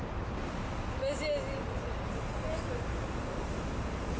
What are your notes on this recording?
The "Musée de Sèvres" station. A group of children is climbing the stairs. A train is arriving, people is going inside and the train leaves.